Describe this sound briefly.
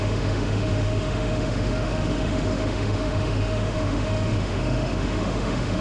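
Steady mechanical hum with a constant mid-pitched whine from the pond's aerators running and churning the water.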